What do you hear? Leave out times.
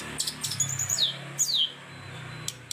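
Cendet (long-tailed shrike) singing: four sharp whistled notes that sweep down in pitch, mixed with short clicking notes and brief chatters, over a low background hum.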